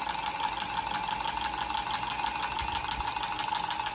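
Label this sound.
tubing cutter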